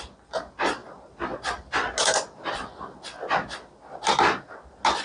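Ratchet-head torque wrench working a fork's lower triple-clamp pinch bolt: a series of short, irregular ratchet clicks as the bolt is brought up to its 23 ft-lb torque.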